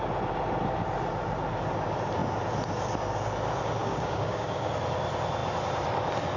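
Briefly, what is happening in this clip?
Kenworth semi truck's diesel engine running steadily while it drives along a gravel road, heard from inside the cab together with tyre and road noise.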